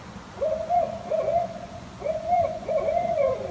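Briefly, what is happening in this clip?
Owls hooting: a long run of short hoots that each rise and fall in pitch, coming in quick groups.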